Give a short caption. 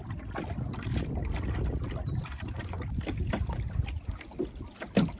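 Water lapping and slapping against the hull of a small skiff under sail, in quick irregular splashes.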